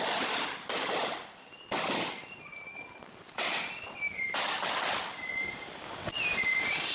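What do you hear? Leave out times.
Laminate floor planks being knocked into place with a hammer.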